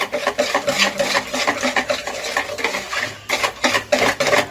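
Wire whisk beating cake batter in a plastic bowl with rapid, repeated scraping strokes, whipping air into the batter, with a short pause about three and a half seconds in.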